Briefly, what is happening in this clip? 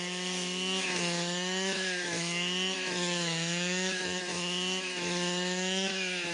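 Two-stroke brushcutter engine held steadily at high revs, its pitch dipping briefly now and then.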